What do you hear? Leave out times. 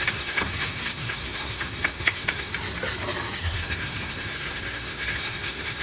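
Steady hiss with faint, light clinks of a steel ladle in an aluminium pressure cooker as boiled beef and broth are ladled out.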